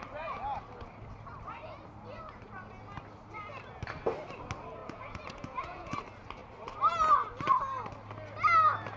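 Young ballplayers and spectators calling out and chattering, unintelligible, with louder high-pitched shouts about six and a half and eight and a half seconds in.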